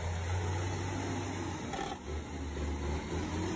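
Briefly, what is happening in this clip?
Heavy diesel truck engines running and revving.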